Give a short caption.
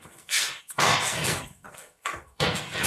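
A rapid series of slaps and thuds from a Wing Chun pak sau drill, as forearms and hands slap and strike against each other and the body.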